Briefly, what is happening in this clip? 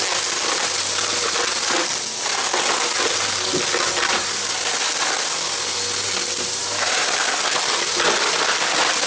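Bissell upright vacuum cleaner running on a rug with a steady motor whine, sucking up scattered crunchy debris that crackles and clicks as it goes up.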